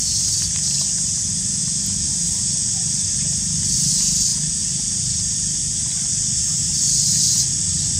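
Outdoor ambience: a steady high buzz of insects that swells about three and a half seconds in and again near the end, over a low wind rumble on the microphone.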